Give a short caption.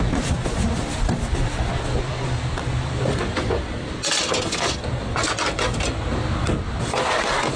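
Busy bakery kitchen background.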